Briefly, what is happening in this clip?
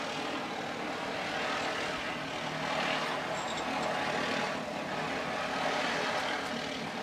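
A steady mechanical drone from a running machine.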